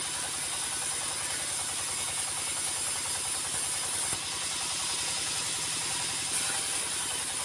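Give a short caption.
Mobile band sawmill running steadily, its single-cylinder diesel engine and band blade sawing mahogany, with a high hiss that swells and eases several times. A few short knocks come through as slabs are moved on the carriage.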